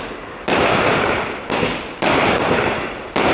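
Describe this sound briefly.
A 49-shot, 1-inch (25 mm) firework cake firing shot after shot into the air, with stars bursting overhead.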